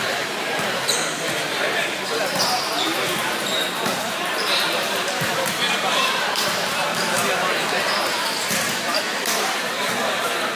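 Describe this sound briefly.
Hubbub of many voices echoing in a large gymnasium.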